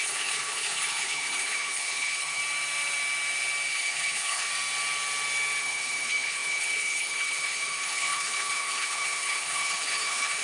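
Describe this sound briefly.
Electric chainsaw on a Logosol chainsaw sawmill ripping a log lengthwise: the motor runs at a steady, high-pitched whine of constant pitch while the chain cuts through the wood.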